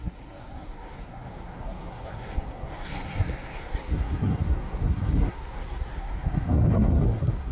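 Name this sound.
wind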